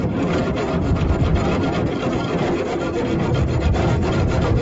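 A saw cutting through rusted steel on a Land Rover's tow bar fixing, rapid rasping strokes without a break, with a faint metallic ring in places.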